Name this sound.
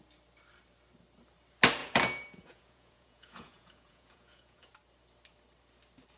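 kitchenware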